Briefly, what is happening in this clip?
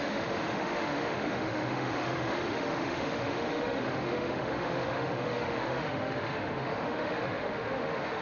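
A field of dirt late model race cars running at racing speed, their V8 engines blending into one continuous loud drone, with engine pitches rising and falling as the cars go past.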